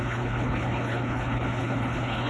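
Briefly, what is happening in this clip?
Steady low hum with an even faint hiss and no distinct sounds: constant background equipment or room noise while polish is brushed on.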